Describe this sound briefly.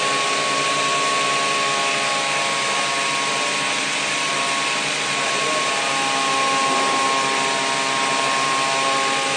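CNC machine running: a steady mechanical whir with several whining tones over it, which shift a little in pitch.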